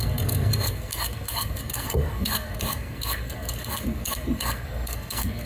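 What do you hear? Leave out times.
A knife working on apples, peeling and cutting them into small pieces.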